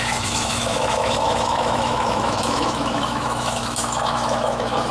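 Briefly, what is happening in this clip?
The water dispenser of a GE Adora French-door refrigerator, on autofill, pours a thin stream of water into a metal tumbler.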